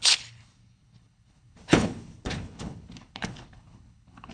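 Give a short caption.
Plastic gear selector parts and tools knocking and clacking on a workbench, with several short bursts from a DeWalt cordless impact driver backing out the housing screws.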